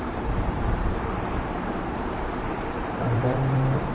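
Steady low rumble and hiss of background noise, with a short hummed voice sound near the end.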